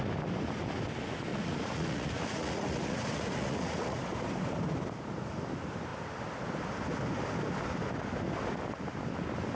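Ocean surf breaking and washing up the beach in a steady rush, with wind buffeting the microphone. The level dips slightly about halfway through.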